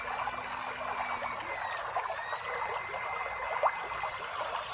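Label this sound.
stream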